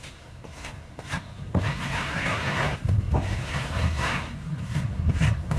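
Hand float and trowel rubbing and scraping over fresh cement plaster on a wall in irregular strokes, louder and more frequent from about one and a half seconds in, with a low steady rumble underneath.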